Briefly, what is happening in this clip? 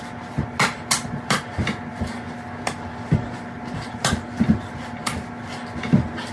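A metal storage shelf clicking and knocking irregularly during arm warm-up exercises, over a steady hum.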